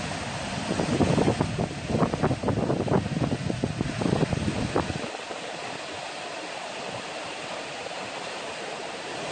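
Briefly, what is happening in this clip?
Ocean surf breaking and washing over a rocky shore.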